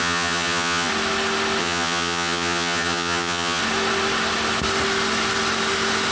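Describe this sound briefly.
Steady mechanical hum and hiss with a low drone.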